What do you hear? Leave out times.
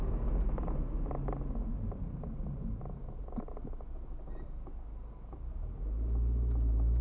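Car interior heard through a dashcam while driving: a continuous low engine and road rumble that swells and eases in several stretches as the car speeds up and slows.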